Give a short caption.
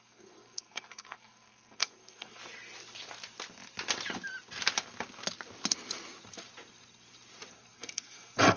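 Handling noise from a camcorder being moved about.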